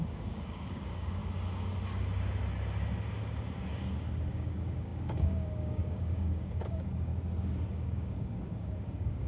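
Car driving slowly, heard from inside the cabin: a steady low engine and tyre hum. About halfway through come two sharp clicks a second and a half apart, with a faint thin whine between them.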